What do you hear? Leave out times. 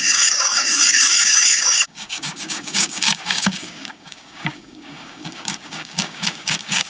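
A small axe's blade slicing onion and tomato on a wooden cutting board: a run of short crisp cuts and knocks of the blade on the board, some in quick even runs, others single.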